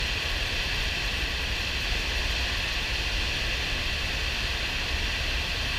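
River water pouring over a diversion dam's spillway at high flow: a steady rush of falling, churning water with a low rumble underneath.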